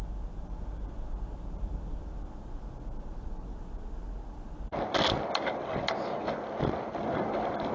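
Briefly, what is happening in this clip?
Car driving on a freeway, heard from inside the cabin as a steady low rumble of engine and road noise.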